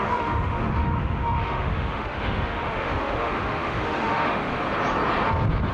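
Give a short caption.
Boeing 777 jet airliner's two turbofan engines at takeoff thrust as it climbs out: a steady roar with a whining tone that slowly falls in pitch as the aircraft moves away.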